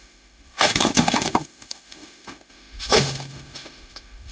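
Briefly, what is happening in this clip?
Dry wooden branches being broken up for firewood.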